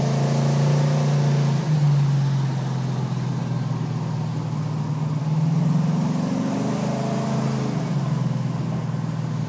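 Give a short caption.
HT Holden Monaro GTS's small-block Chevy 350 V8 on the move, heard from inside the cabin, its revs rising and falling several times with the throttle.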